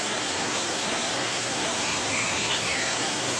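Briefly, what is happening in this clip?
A single-drop waterfall in heavy rainy-season flow, pouring over a large boulder into a plunge pool with a steady, even rush of water.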